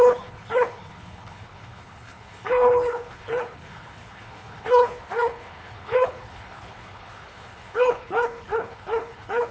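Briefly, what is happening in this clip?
A dog barking over and over.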